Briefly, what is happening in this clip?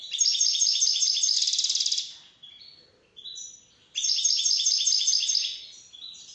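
European goldfinch singing.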